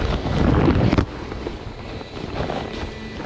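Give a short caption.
Plastic poly tarps rustling and crinkling in uneven bursts as brush clippings are gathered and bundled into them, with wind on the microphone. A faint steady hum runs underneath.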